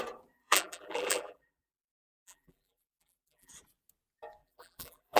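Clicks, scrapes and rattles of hands working a tractor's ignition coil and its wiring loose from the engine, with a longer scraping stretch about half a second in and a sharp knock near the end.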